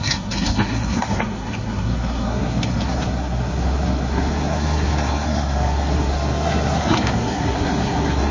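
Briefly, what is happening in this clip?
A JCB 3DX backhoe loader's diesel engine revs up and down under load as the front bucket pushes dirt and rock, with a few sharp clanks of stones and steel.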